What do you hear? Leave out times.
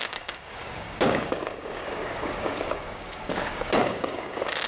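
Fireworks going off.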